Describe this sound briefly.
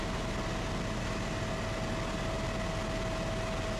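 Helicopter in flight, heard from inside the cabin.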